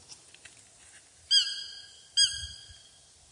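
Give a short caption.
Four high, whistle-like roe deer fiep calls, each a short upward flick that settles into a held tone.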